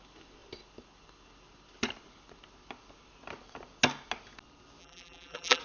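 Several separate light knocks and clicks of a measuring cup and utensils against the plastic bowl of a Bosch kitchen machine as flour is tipped in, the loudest about halfway through; the mixer itself is not running.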